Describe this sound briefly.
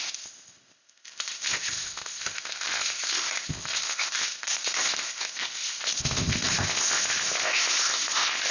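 Padded paper mailer crinkling and crumpling as it is opened and a DVD is pulled out.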